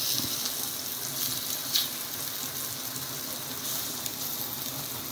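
Plantain slices frying in butter in a pan, a steady sizzle. A single metal click about one and a half seconds in, from the fork turning the slices against the pan.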